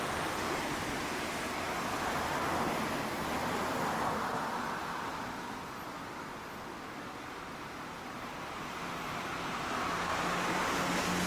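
Passing road traffic: vehicle noise swells and fades twice, once about three and a half seconds in and again, louder and with an engine note, near the end.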